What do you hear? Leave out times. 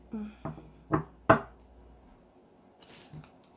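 A tarot deck being shuffled and cut by hand.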